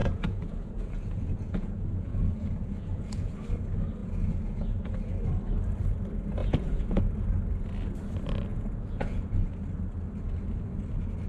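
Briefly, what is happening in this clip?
Bicycle rolling over paving: a steady low rumble with scattered knocks and rattles from the bike.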